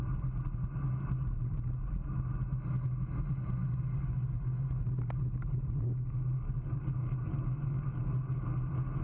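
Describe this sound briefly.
Steady wind rush on a handlebar-mounted action camera's microphone, mixed with road-bike tyre noise on asphalt at about 25 mph: a continuous low rumble that never lets up.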